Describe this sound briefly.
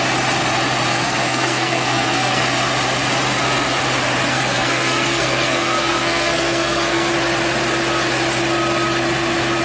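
Heavy vehicle engines of a sugarcane truck and a tractor-mounted cane grab loader running steadily.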